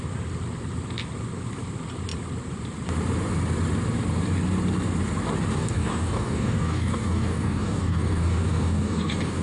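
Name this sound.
boat engine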